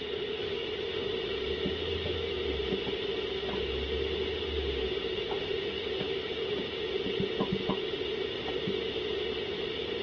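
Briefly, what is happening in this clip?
A pot of soup boiling on a gas hob.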